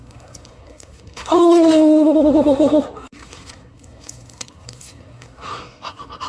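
A woman's voice letting out a loud, drawn-out cry, held with a trembling pitch for about a second and a half, in reaction to the heat of a freshly charcoal-roasted sweet potato in her hands.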